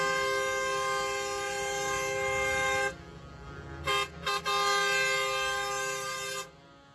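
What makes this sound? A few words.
bus horn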